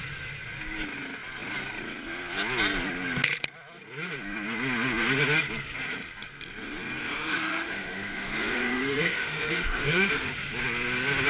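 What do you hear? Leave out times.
Motocross bike engine heard from on the bike while riding, its note rising and falling over and over as the rider opens and closes the throttle.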